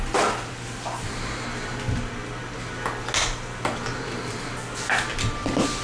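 Scattered sharp clicks and taps from clear acetate trading cards being handled on a table, about five of them, the loudest at the very start.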